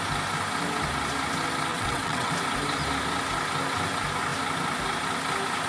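Concrete mixer truck's diesel engine running steadily while its drum turns.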